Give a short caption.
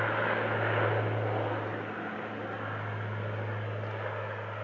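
Large aircraft's engines running at high power.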